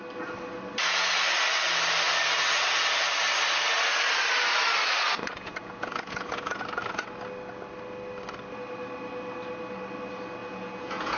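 A loud, even hiss starts abruptly about half a second in, with a faint falling tone inside it, and cuts off abruptly about four seconds later. After it come light clicks and knocks of a steel pipe being handled and fitted into a press frame.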